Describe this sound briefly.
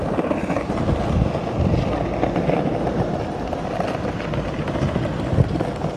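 Skateboard wheels rolling over brick paving: a steady, gritty rumble with many small knocks.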